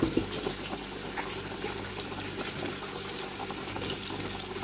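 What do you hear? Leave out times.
Hot oil bubbling and sizzling steadily in an electric deep fryer as battered pollock fillets fry, over a low steady hum. A few light knocks and clinks come through.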